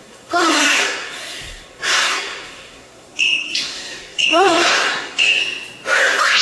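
A woman breathing hard between high-intensity exercises: loud gasping breaths and exhales about once a second, a few with a faint whistle, and a quick run of breaths near the end.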